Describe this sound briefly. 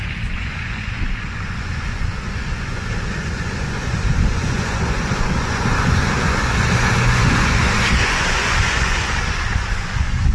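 Off-road 4x4 vehicle driving, its engine a low rumble that swells and eases, under a steady rushing noise with wind buffeting the microphone.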